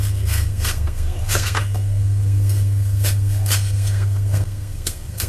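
Kitchen knife slicing long green brinjal (eggplant) into strips on a plastic cutting board: irregular sharp taps of the blade on the board, roughly two a second, over a low steady hum.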